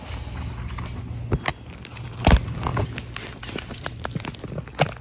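Handling noise from a phone being fitted into a small stand: scattered clicks and rubbing, with one loud knock a little before the middle, over a low hum.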